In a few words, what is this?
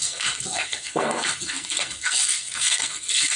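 aluminum foil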